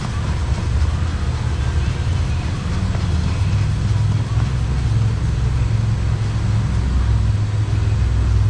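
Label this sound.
socket wrench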